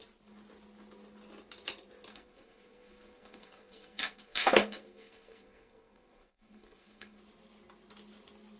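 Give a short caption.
A socket wrench on an extension bar clinking against the cylinder head cover bolts of a Suzuki GS 150 engine, a few sharp metallic clicks in two short clusters with a faint room hum between.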